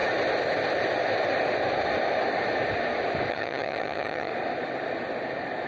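Rumble of a train on the track, a steady noise slowly fading as it moves away from the crossing.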